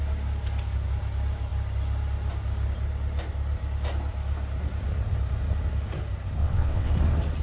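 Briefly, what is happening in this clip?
Forklift engine running steadily while the forklift lowers and sets down a pickup truck.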